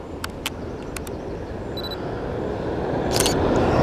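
DSLR camera in use: a short high autofocus beep and a few sharp shutter clicks, with a quick cluster of clicks about three seconds in. A rising rush of noise builds toward the end.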